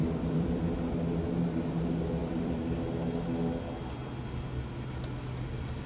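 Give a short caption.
Cabin noise of an ATR 72-600 taxiing, heard beside its left Pratt & Whitney PW127M turboprop: a steady hum of several low tones over a rumble.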